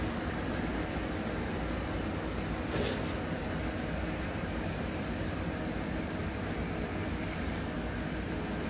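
Concrete mixer truck's diesel engine running steadily at a standstill, a constant low rumble. A brief sharp noise cuts in about three seconds in.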